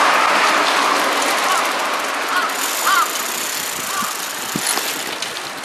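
A passing road vehicle's tyre and engine noise fading away as it recedes, with a few faint crow caws.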